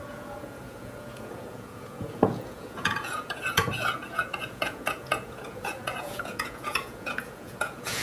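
Wire whisk beating eggs and oil in a ceramic bowl, its wires clicking fast and unevenly against the bowl. The whisking starts about three seconds in, just after a single knock.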